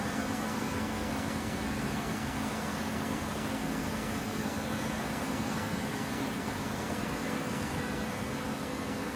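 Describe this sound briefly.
Belt-fed automatic horizontal hydraulic baler and its feed conveyor running: a steady machine hum with a constant low drone.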